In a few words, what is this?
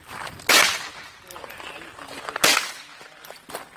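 rifle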